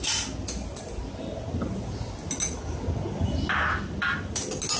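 A metal spoon tapping against a steel pot and glass bowls while turmeric powder is spooned onto meat: a handful of separate light clinks and knocks, coming closer together near the end.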